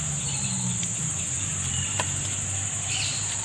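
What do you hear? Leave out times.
Insects chirring, a steady high-pitched drone, with a few short clicks.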